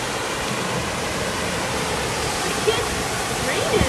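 Steady rushing hiss of a tall waterfall's falling water and spray, heard from close beside it.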